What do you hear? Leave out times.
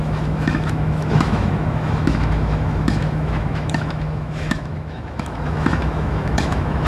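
Tennis ball struck by racket strings and bouncing on the court in a steady rally.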